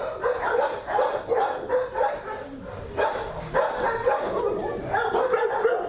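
Kennelled shelter dogs barking and yipping over and over, the barks following one another closely, a little quieter for a moment about two and a half seconds in.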